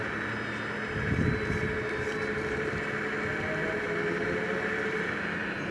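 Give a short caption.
Scale RC hydraulic excavator (Wedico CAT 345D LME) working, its hydraulic pump running with a steady whine that drops out briefly now and then.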